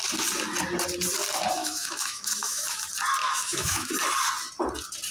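Sheet of paper rustling and crinkling as it is folded and creased by hand, with a few sharp crackles.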